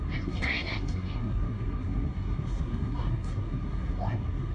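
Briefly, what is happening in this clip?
Car road and engine noise heard from inside the cabin while driving, a steady low rumble.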